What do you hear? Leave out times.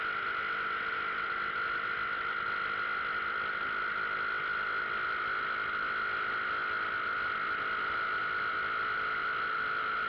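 Motorcycle engine running at a steady cruising speed, a continuous drone with a strong high tone over it.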